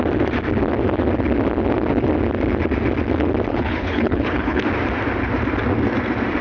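Strong wind buffeting the microphone and rough sea water splashing, over the steady low drone of a small fishing boat's engine.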